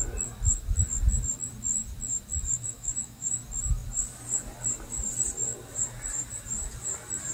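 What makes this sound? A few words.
cricket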